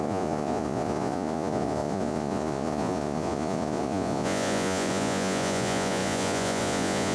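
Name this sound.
balloon burner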